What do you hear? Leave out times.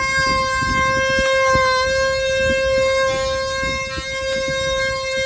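Traditional Brazilian wooden ox cart (carro de boi) singing as it rolls: the turning wooden axle rubbing in its wooden bearing blocks gives a loud, steady, horn-like whine at one pitch. It holds almost unbroken.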